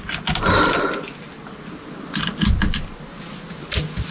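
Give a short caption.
Bench power supply being adjusted by hand: a few small clicks and knocks from its knobs and test leads.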